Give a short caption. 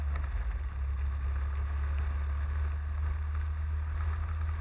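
Racing kart engine running hard at speed, heard onboard, with heavy wind rumble on the microphone.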